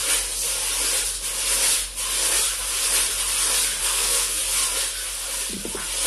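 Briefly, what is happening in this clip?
A hand-held vegetable peeler scraping the skin off a raw potato in repeated short strokes, a steady rasping hiss.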